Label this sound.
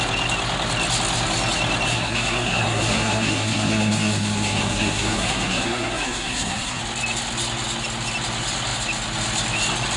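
tank engine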